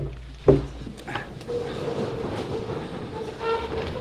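A single sharp thump under a second in, then the steady stir of a roomful of people, with low, indistinct murmuring voices.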